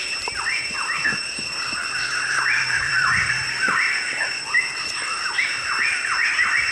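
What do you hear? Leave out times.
A steady high-pitched insect drone.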